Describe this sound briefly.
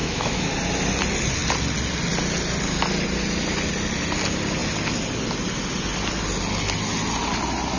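Road traffic on a rain-wet road: car engines running with a low hum and tyre noise from passing vehicles.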